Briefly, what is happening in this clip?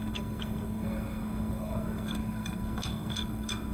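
Light metallic clicks from an Ampco IC Series centrifugal pump's impeller nut being turned by hand onto the shaft.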